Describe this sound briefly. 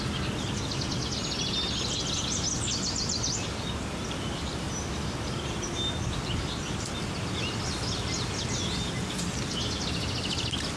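Birds singing in repeated fast high trills over a steady low outdoor background noise.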